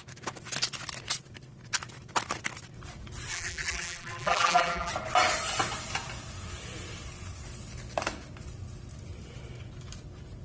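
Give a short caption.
Scattered metallic clicks, taps and scrapes as a thin metal cartridge from inside a beer can is cut and peeled open over the can's metal lid.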